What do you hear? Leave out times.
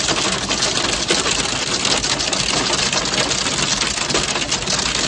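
Ice pellets hitting a car's roof and windows, heard from inside the cabin: a dense, steady rattle of rapid ticks.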